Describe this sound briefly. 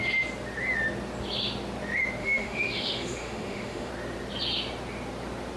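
Blue-bellied parrot (sabiá-cica) calling.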